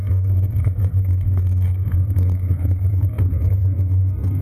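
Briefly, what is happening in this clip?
Steady, loud low rumble picked up by a seat-post-mounted GoPro Hero 2 on a moving bicycle in city traffic, with scattered small clicks and rattles.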